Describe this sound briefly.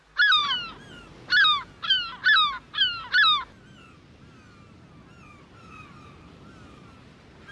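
Gulls calling.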